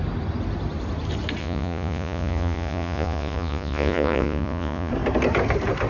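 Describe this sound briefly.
Still RX 60-30 battery-electric forklift driving and turning on a concrete yard. There is a low steady rumble.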